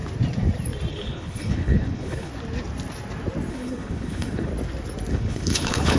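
Patiala pigeons cooing in low, wavering calls, with a burst of scuffling and sharp clicks near the end.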